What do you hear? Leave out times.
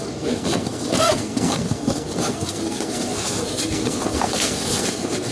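Zipper on the fabric carry bag of a portable 12-volt double-cylinder air compressor being pulled open, with rustling and handling of the bag and a few short sharp knocks.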